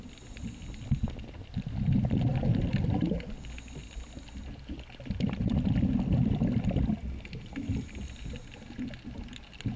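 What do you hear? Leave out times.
Scuba diver breathing underwater.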